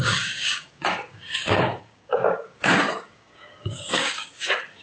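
A circuit board and small parts being handled and set down on a workbench: a string of irregular short knocks and clicks.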